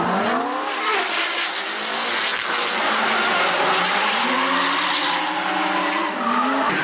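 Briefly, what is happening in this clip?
Several drift cars in a tandem run: engines revving up and down at high rpm, pitch falling and rising again and again, over the continuous skidding of tires sliding sideways.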